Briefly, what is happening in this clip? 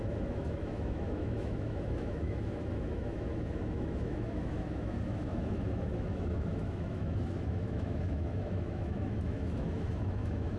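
Steady low roar of bakery equipment running without a break.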